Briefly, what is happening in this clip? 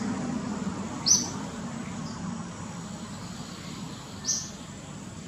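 Outdoor nature ambience.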